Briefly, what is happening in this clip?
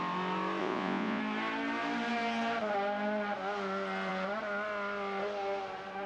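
Ford Puma rally car's engine revving hard on a climb, its pitch rising and dropping over and over with gear changes and lifting off for bends.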